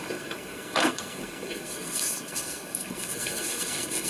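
A single sharp click about a second in, as of a tool or ink-pad case being picked up or set down on the craft table, followed by faint scuffing of an ink blending tool dabbed through a plastic stencil onto paper.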